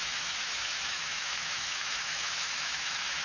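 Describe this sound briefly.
Star fruit pieces sizzling steadily in hot coconut oil in a pot on the stove.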